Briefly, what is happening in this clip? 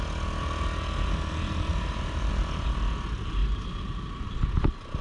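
Yamaha Grizzly 660 ATV's single-cylinder four-stroke engine running steadily as it is ridden.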